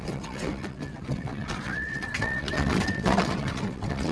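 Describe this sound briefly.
Pigs moving about on a livestock truck: hooves clattering and knocking on the deck.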